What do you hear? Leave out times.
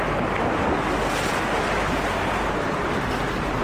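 Steady wind rushing on the microphone over choppy water.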